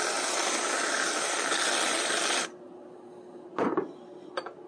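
Aerosol can of whipped cream spraying with a steady hiss, which cuts off abruptly after about two and a half seconds. About a second later comes a sharp, loud knock with a quick second one, then a fainter click.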